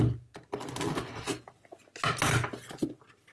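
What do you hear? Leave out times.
A parcel's packaging being torn open by hand.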